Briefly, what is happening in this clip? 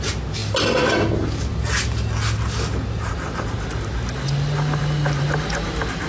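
A spatula clicking and scraping against a nonstick wok of ground pork and tofu.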